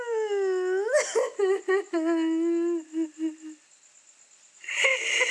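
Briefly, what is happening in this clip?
A woman sobbing and wailing: long drawn-out cries whose pitch bends, breaking into short choked sobs.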